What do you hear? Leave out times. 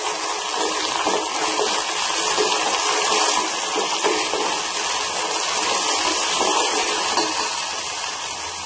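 Ground onion, garlic and green chilli paste with mustard seeds sizzling as it is sautéed in hot oil, stirred with a steel ladle.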